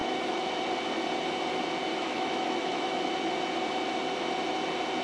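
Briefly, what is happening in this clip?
Fieldpiece refrigeration vacuum pump running steadily, a constant mechanical hum with a few held tones, while it pulls a deep vacuum on a small bell jar of water.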